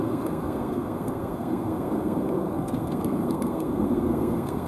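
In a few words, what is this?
ambient noise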